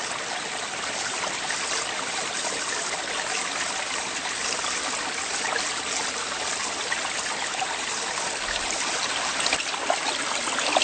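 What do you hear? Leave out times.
Small upland brook running and trickling over stones, a steady rush of water that grows gradually louder.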